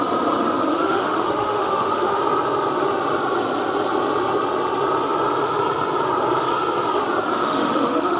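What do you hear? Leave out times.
Propane weed-burner torch burning steadily with a loud rushing sound, its tone dipping and rising several times as the flame is swept over a sanded wooden carving to char and seal the surface.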